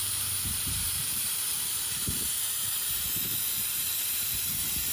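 Refrigerant gas hissing steadily as it vents from an O General 4-ton ducted AC unit's opened connections, releasing the system pressure so that the faulty compressor can be removed. A light knock comes about two seconds in.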